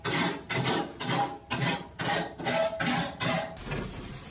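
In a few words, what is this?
file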